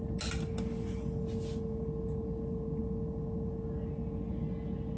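A single sharp knock about half a second in, then a steady low hum with a faint steady tone.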